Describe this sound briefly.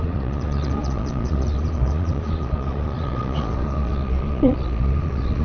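Outdoor background.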